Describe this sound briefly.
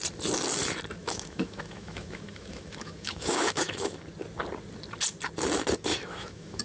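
A person slurping soupy Maggi instant noodles from a metal fork and chewing, with the fork scraping the bowl: about five separate slurps.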